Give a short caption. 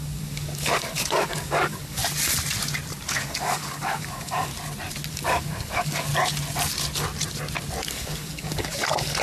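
High-content white wolfdog making animal sounds close to the microphone.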